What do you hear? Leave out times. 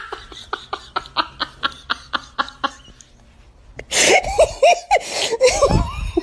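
A person laughing hard.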